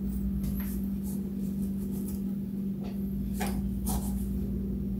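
Stainless steel santoku knife working through beef short ribs on a cutting board: a few faint, short scraping clicks, the clearest about three and a half and four seconds in, over a steady low hum.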